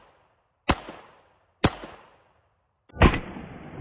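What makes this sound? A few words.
pistol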